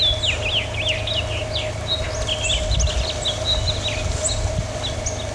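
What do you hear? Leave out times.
Several small birds chirping and twittering with quick, high calls, over a faint steady hum.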